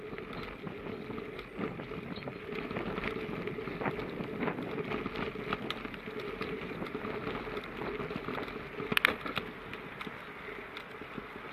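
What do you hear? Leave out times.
Bicycle rolling along a crushed-stone path.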